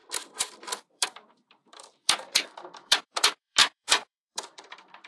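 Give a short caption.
Small magnetic balls clicking and snapping together as strands of them are laid onto a flat grid of balls: sharp irregular clicks, some in quick clusters, with softer rattling between.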